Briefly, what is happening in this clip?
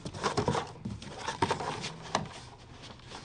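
A large cardboard shipping box being handled: its flaps folded shut, with cardboard rubbing and scraping and a few short knocks.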